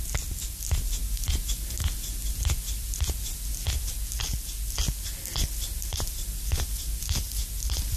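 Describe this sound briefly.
Thumbs pressing and rubbing hard over the sole of a bare foot in a deep reflexology massage, picked up close by binaural microphones.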